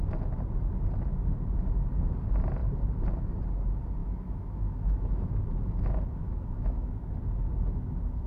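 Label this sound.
car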